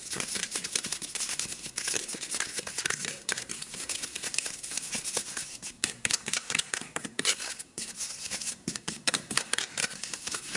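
Metal spoon stirring clear shampoo and sugar in a clear plastic tub, the spoon clicking and scraping rapidly and continuously against the plastic.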